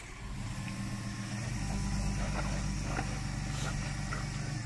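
Pickup truck engine running under load as it crawls up onto a boulder, growing steadily louder about two seconds in and easing off near the end.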